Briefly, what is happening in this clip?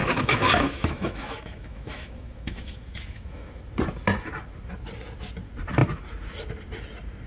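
Cardboard packaging being opened by hand: irregular bursts of tearing, scraping and rustling of cardboard and moulded pulp, with a few sharp knocks.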